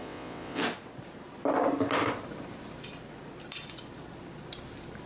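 Plastic food-container lid coming off with a sharp click, then clattering as it is set down on the table, followed by a few lighter plastic taps.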